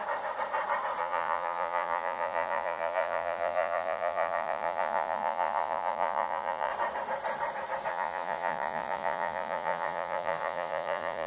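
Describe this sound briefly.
Sound decoder of an HO scale CP 2816 H1b Hudson model steam locomotive running steadily, giving a rapid steam chuff. The sound is thin.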